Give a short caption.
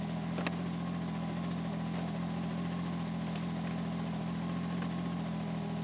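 Snowmobile engine starting.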